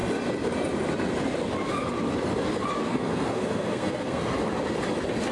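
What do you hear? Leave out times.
CSX freight train cars rolling past at close range: a steady, loud rumble of steel wheels on the rails.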